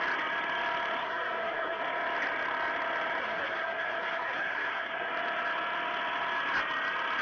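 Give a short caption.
SAME 360C tractor's diesel engine running steadily under load while driving a rear flail mower through tall grass, with a steady high whine over the engine.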